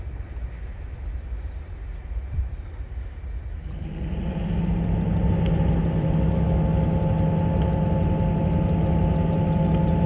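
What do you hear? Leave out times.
Freight train of tank cars rolling away with a low rumble.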